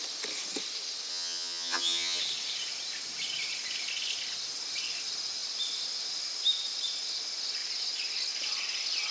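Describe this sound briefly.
Outdoor insect chorus: a steady high-pitched shrill of singing insects.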